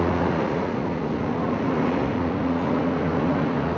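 City street traffic noise: a steady hum of passing cars, with one engine note held and slowly rising from about a second in until near the end.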